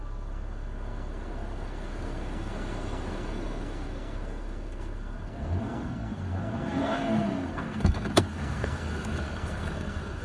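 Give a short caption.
A car's engine idling with a steady low hum, heard from inside the car with the door open.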